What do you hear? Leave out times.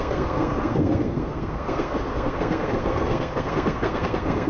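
Passenger train running along the track.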